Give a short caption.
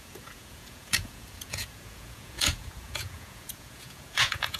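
Plastic back cover of a Xiaomi Redmi 9 being pried off by hand.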